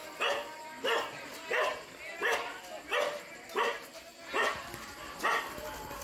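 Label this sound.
dog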